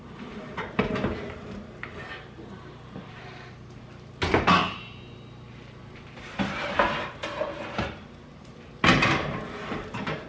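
Baking pans and a glass baking dish being moved in and out of a small wall oven: metal racks and pans clattering in four separate spells. The loudest is a sharp clank just before the middle that rings briefly.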